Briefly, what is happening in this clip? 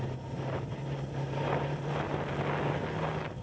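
Engine of an Arctic Cat off-road vehicle running under way across a grassy field.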